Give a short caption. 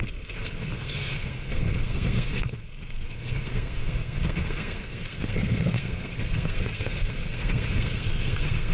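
Mountain bike descending fast on a dirt trail strewn with dry leaves: a constant rumble of wind on the microphone and tyres rolling over the ground, broken by sharp clicks and knocks as the bike rattles over bumps.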